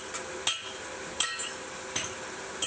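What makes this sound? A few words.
hand tool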